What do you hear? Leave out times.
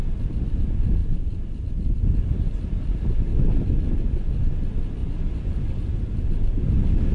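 Wind rushing over the microphone in flight under a tandem paraglider: a steady low rumble that swells and eases.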